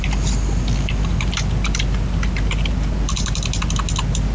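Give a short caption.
Computer keyboard typing: irregular single keystrokes.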